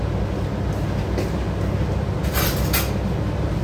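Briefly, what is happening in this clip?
Pot of rice cooking on a gas stove: a steady low rumble, with scattered sharp knocks and clicks.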